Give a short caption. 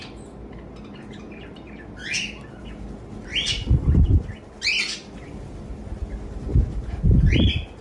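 Cockatiel cracking and husking seeds from its bowl: a run of short, sharp crunchy clicks at irregular intervals.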